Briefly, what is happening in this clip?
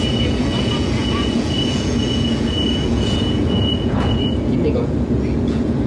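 Inside a Sydney Trains Waratah carriage: a rapid series of high beeps.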